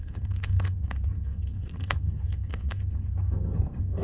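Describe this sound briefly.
Chinchilla nibbling and chewing a papaya leaf: irregular small crunches and tearing clicks as it bites off pieces, over a steady low hum.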